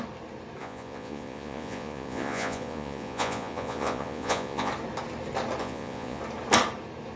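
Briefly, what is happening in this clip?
Small household objects being handled and set down while toiletries are put away.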